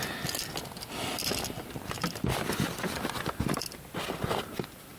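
Plastic parts of a Rockman EXE Blues Soul action figure being handled: faint scattered clicks and taps, with a few sharper clicks, as armor pieces are pulled off and fitted.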